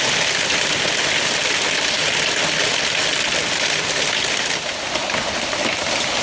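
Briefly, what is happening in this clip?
Heavy hail pelting a shingle roof and pavement.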